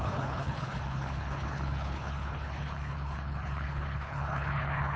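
Straight-piped Caterpillar 6NZ diesel in a 2000 Kenworth W900L running, a steady low drone with a rising hiss about four seconds in.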